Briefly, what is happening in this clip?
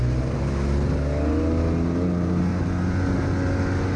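Side-by-side UTV engine running under way on a dirt trail, its pitch rising and falling with the throttle.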